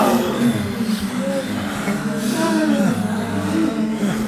Speech > Conversation / Crowd
Group Of People Returning From A Trance State
Medium-small group of people (males and females) acting as if just and slowly returning from a trance state, confusing and barely recovering conscience. Gear: Zoom H4n XY Built-In Capsules Processed to reduce the width
crowd, female, moan, sect, wake, zombie